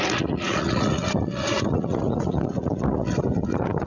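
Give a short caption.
Wind buffeting the phone's microphone, a steady low rumble with no clear pitch.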